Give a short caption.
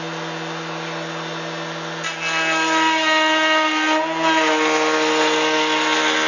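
Power tool machining wood, a steady mechanical whine with cutting noise.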